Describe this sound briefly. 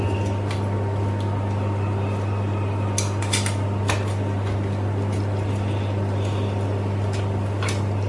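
Metal tongs and a fork clicking and scraping against a metal roasting tray as chicken pieces are turned over.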